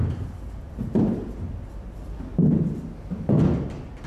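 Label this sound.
thuds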